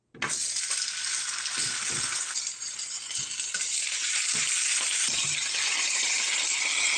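Pork chops sizzling loudly in hot fat in a frying pan. The sizzle starts suddenly just after the beginning, and a few soft knocks come through it as metal tongs turn the chops against the pan.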